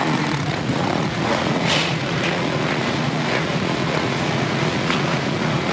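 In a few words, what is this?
quad bike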